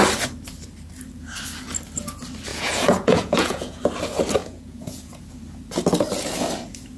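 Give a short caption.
Tissue paper rustling and cardboard scraping as a watch box is unwrapped and slid out of its cardboard outer box, in three short spells of handling noise.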